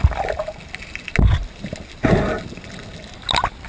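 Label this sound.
water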